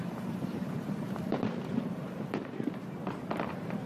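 Aerial fireworks shells bursting at a distance: a quick double bang about one and a half seconds in, another a second later, then fainter pops.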